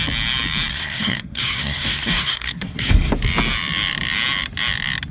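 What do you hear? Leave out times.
Fishing reel whirring and creaking steadily under load as a fish is fought on the rod.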